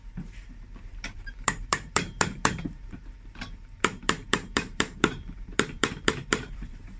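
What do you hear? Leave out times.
Flat-blade screwdriver levering the top piece off a worn leather shoe heel.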